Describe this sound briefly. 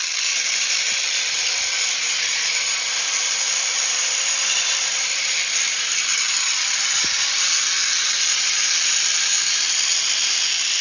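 Handheld angle grinder cutting through a metal bicycle frame tube, running continuously with a harsh grinding hiss.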